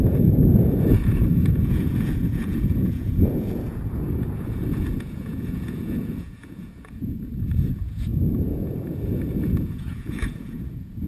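Wind buffeting an action camera's microphone during a fast descent on snow, with a low rushing scrape of sliding over snow that swells and fades with the turns. A couple of short knocks stand out, one about three seconds in and one near the end.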